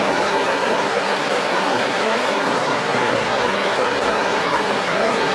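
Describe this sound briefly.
Shallow river rushing steadily over rocks, a constant even wash of water noise.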